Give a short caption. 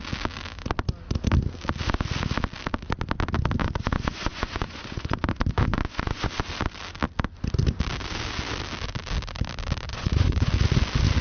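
Fireworks going off in a dense, continuous barrage of sharp crackling reports.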